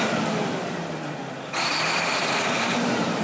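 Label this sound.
truck engine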